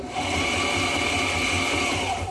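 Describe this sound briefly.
Sewing machine stitching around the edge of a textured-vinyl piece in steady runs.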